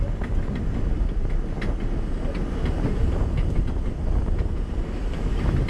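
Subway train running along elevated track, heard from on board: a steady low rumble of wheels on rail, with scattered sharp clicks from rail joints and switches.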